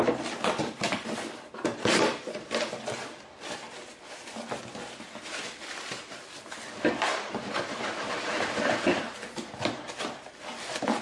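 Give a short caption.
Cardboard box being opened by hand: flaps pulled up and folded back, the cardboard rubbing, creasing and scraping, with irregular knocks throughout.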